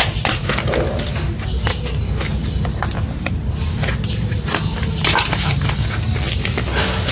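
Plastic blister pack of AA batteries being handled and cut open with a knife: scattered sharp crackles and clicks of stiff plastic, the loudest cluster about five seconds in, over a low steady hum.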